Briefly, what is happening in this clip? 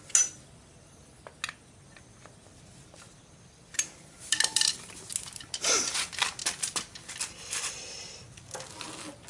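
Metal tools and small exhaust fittings clinking and clattering by hand at a motorcycle engine's exhaust ports.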